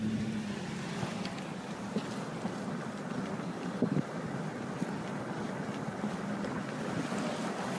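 Car driving over snow: a steady low hum with tyre noise, and one sharp knock about three and a half seconds in.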